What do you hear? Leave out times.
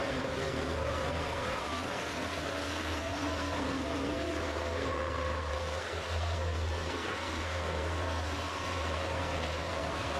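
A machine or engine running with a steady low hum.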